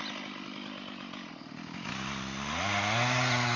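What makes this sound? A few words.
chainsaw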